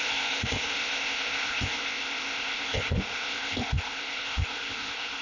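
A computer mouse clicked about eight times at an uneven pace, each click a short soft thump, over the steady hiss of the microphone.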